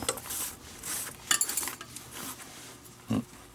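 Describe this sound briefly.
Leather lace being pulled and worked through a baseball glove's web during relacing.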